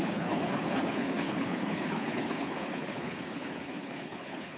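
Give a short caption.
Freight cars of a mixed freight train rolling past, the steady rumble of steel wheels on the rails.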